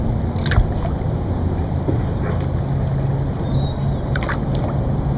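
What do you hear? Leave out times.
Canoe being paddled on a lake.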